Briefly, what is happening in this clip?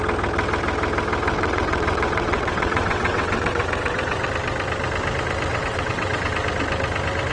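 Tractor engine running steadily at idle with a knocking beat, its pitch slowly wavering up and down. A few faint clicks sound over it.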